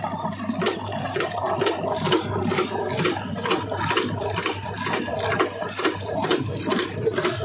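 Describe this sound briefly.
Water gushing and splashing through an irrigation pipe outlet, with a stream spurting from a leaking side valve, a busy irregular gurgle and splatter.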